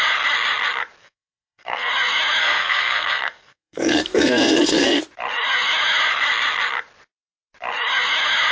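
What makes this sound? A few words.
pig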